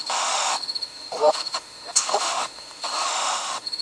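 A cricket chirping in a steady pulsing trill. Over it come three bursts of static-like hiss, each under a second long, with short garbled voice fragments between them.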